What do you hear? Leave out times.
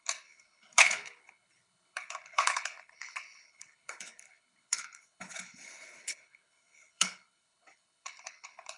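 Irregular plastic clicks, taps and knocks from an Epson inkjet printer's print head and carriage parts being handled and unclipped by hand.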